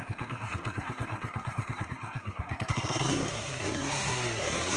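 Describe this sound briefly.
Jialing 125 cc single-cylinder air-cooled engine of a Star X125III motorcycle idling steadily with even firing pulses while being soaked with water.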